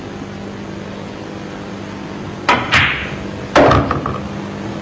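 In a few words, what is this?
billiard balls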